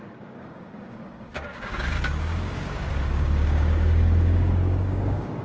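A click, then a car engine starting and running, its low rumble swelling for a few seconds before stopping abruptly near the end.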